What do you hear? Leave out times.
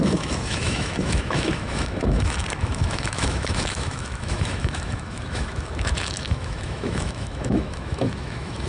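Rustling and knocks of a body-worn camera being handled and brushed by clothing inside a patrol car.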